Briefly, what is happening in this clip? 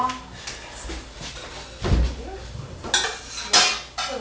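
Serving utensils clinking and scraping in metal cooking pots and against plates, with cutlery clinking, as food is dished out at a table: a string of sharp, irregularly spaced clinks.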